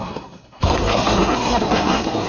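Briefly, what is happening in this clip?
Snow sliding off a canopy tent's fabric roof as it is pushed up from beneath with a long-handled brush. It comes in three long noisy rushes with many sharp knocks.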